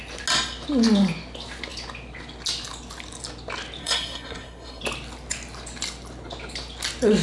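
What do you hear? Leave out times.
Close-miked chewing of steak and salad: wet mouth clicks and lip smacks scattered throughout.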